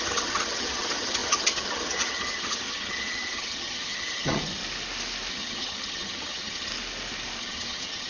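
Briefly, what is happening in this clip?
Chicken and diced onion sizzling as they fry in a pot.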